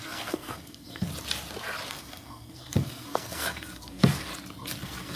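Thick cake batter with sliced apples being stirred in a plastic bowl: irregular scraping and knocking of the utensil against the bowl, with two louder knocks about two and a half and three and a half seconds in.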